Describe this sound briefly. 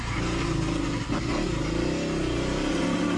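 Dirt bike engine under load, revving up and backing off repeatedly, its pitch rising and falling.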